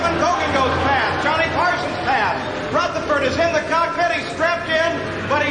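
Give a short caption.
Indistinct talking: voices run through without a break, but no words can be made out.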